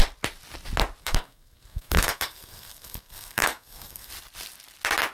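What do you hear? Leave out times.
Bubble wrap being popped.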